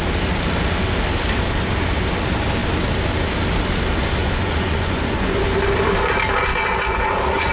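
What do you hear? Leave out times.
Heavy diesel engines of a dump truck and an asphalt paver running steadily and loudly.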